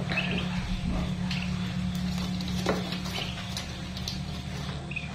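Newly hatched ducklings pecking at feed in a plastic dish: a scatter of light irregular clicks and taps, with a few short high peeps near the start and again near the end, over a steady low hum.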